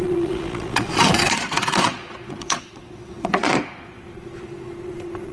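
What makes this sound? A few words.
boarding ladder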